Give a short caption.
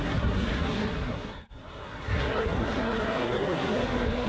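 Suzuki 140 hp four-stroke outboard on a RIB running at speed.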